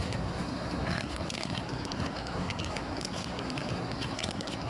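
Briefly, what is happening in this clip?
A monkey handling and eating food.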